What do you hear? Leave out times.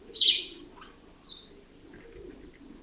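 A bird chirping in the background.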